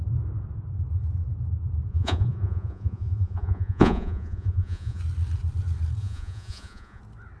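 The rusted steel door of an old Chevrolet pickup is slammed shut about three and a half seconds in, one sharp loud bang, after a lighter knock a second and a half earlier. A steady low rumble runs underneath and fades near the end.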